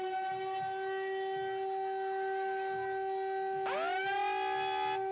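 A siren holds a steady tone after winding up. About three and a half seconds in, a second siren tone sweeps up quickly over it and cuts off suddenly a little over a second later.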